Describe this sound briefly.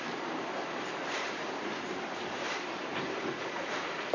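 Duckpin bowling alley sound: a steady low rumble of balls rolling.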